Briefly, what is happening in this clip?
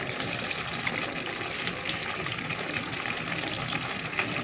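Chicken and potato curry sizzling in a kadai as coriander paste is stirred in, with a couple of light knocks of the spatula against the pan.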